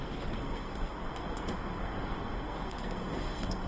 st cuthbert's cave ... an overhanging outcrop of sandstone rock ... supposedly st cuthbert's body was brought here by the monks of Lindisfarne ... set my mics up to record the soundscape and dripping water ... a group of walkers immediately appeared ... they do a good job of describing the cave and its graffiti ... lavalier mics clipped to bag ...